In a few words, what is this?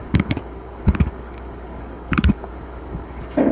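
keyboard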